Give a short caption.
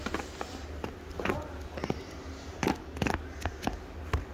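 Irregular sharp clicks and paper rustling as the pages of a thick paperback book are handled and flipped.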